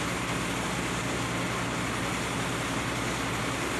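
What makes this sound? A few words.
elevated train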